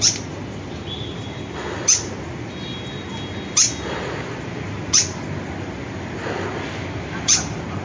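About six short, sharp, high chirps from a fantail, each dropping in pitch, spaced a second or two apart.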